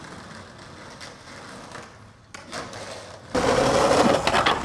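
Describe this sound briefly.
Skateboard wheels rolling on concrete and asphalt, with sharp clacks of the board hitting the ground and the trucks grinding a concrete ledge.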